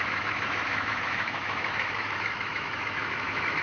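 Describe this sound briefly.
K5 truck's engine idling steadily.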